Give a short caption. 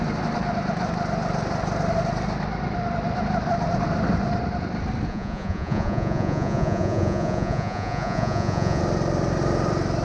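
Onboard sound of a go-kart engine at race pace, its note rising and falling as the kart accelerates along the straights and lifts for the corners.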